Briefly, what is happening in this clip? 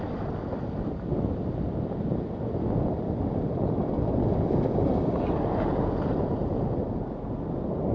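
Wind buffeting the microphone of a moving bike-mounted camera.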